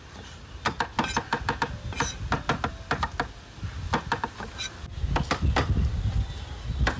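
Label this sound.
food chopping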